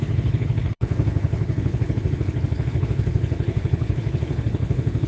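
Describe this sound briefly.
Motorcycle engine running steadily while riding, with a fast, even pulse and no change in pace.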